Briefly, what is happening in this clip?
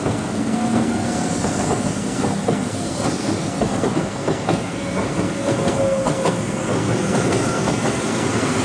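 Keihan 6000-series electric train pulling out.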